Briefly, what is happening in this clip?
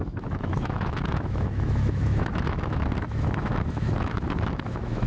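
Wind buffeting the microphone: a steady, loud, low rumble with hiss.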